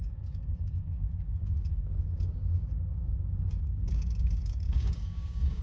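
Car driving over a sandy dirt track, heard from inside the cabin: a steady low rumble of engine and tyres with scattered light rattles. About four seconds in a hiss joins the rumble.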